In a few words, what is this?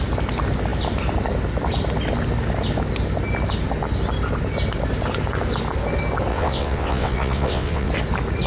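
bird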